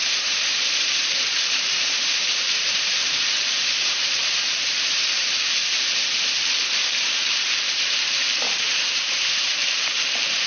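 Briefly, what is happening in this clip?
Foam-jet fountain and water cascade running: a steady, high rush of splashing and falling water.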